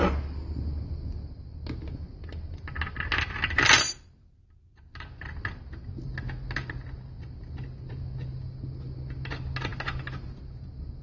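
Small steel parts clinking and clicking against the metal of a transmission case as a retaining cap is seated and its cap screws are started by hand, with a burst of louder clinking about three and a half seconds in and lighter clicks after.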